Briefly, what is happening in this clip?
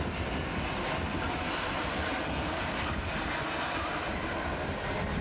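A pack of junior racing karts with two-stroke Raket engines racing past, several engine notes rising and falling over one another.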